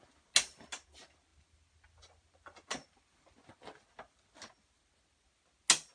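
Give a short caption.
Sharp snaps of high CFM pole corner clips being clipped onto a grow tent's frame poles.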